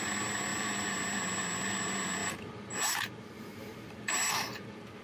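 Power drill running steadily with a thin high whine as a tiny bit bores a screw hole into a die-cast metal 1/64 car body, stopping abruptly about two and a half seconds in. Two short bursts of noise follow.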